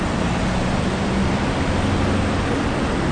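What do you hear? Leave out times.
City street traffic: a steady wash of road noise with vehicle engines running and passing.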